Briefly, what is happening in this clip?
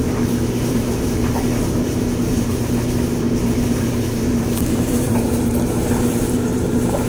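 A steady machine hum, even in pitch and loudness throughout.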